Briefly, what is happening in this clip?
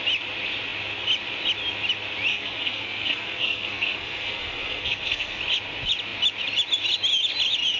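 Ospreys at the nest giving rapid, high chirping calls, continuous and dense throughout.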